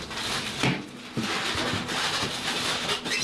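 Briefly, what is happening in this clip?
Cardboard box and plastic wrapping rustling and crinkling as a wet tile saw is lifted out of its shipping box.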